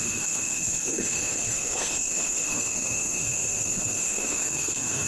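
Crickets chirping in a steady night chorus: two unbroken, high-pitched trills, with a few faint knocks underneath.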